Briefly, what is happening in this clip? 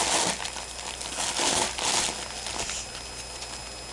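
A Lhasa Apso tearing and chewing paper with its teeth: faint bursts of paper crinkling and ripping.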